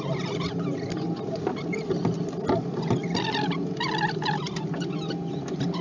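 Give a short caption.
Low workshop background noise.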